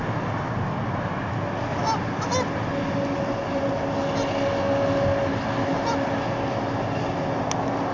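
Boeing 737-400's CFM56 jet engines at takeoff thrust during the takeoff roll and rotation: a steady roar, with a steady droning tone held through the middle.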